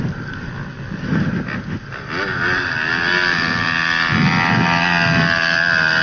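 Dirt bike engine revving hard as it climbs a steep sandy hill. It comes in about two seconds in and grows steadily louder as it approaches, its pitch rising and dipping with the throttle.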